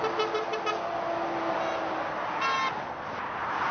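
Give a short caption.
Lorries passing on a motorway.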